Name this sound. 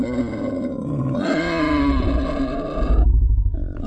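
animal call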